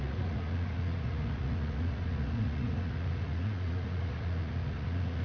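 Steady hum of an electric commuter train's air conditioning and onboard equipment, heard inside the carriage while the train stands at a station: a constant low drone with a few steady tones over a soft hiss.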